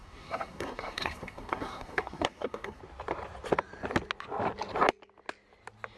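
Handling noise of a camera being picked up and carried: irregular knocks, clicks and rubbing against it, which stop abruptly about four and a half seconds in.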